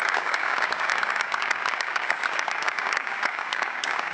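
Cinema audience applauding: a dense, steady round of many people clapping.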